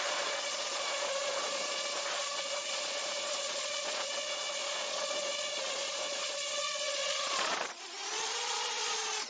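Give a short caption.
DJI FPV drone's motors and propellers whining steadily in a low hover.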